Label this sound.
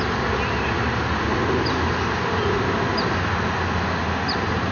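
ambient noise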